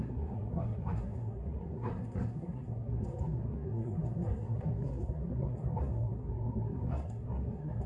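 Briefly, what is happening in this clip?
Toyohashi Railway Mo 780 tram running along street track, heard from inside the car: a steady low rumble with a constant hum and irregular clicks of the wheels over the rail.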